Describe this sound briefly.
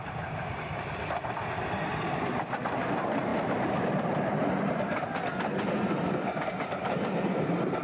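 LNER A4 three-cylinder steam locomotive and its coaches passing close by: the rumble and clatter build as the engine approaches.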